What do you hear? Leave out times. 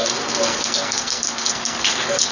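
Steady rain falling on a swimming pool and wet patio tiles, with many sharp drips. Short, soft wind chime notes sound irregularly throughout, over a steady low hum.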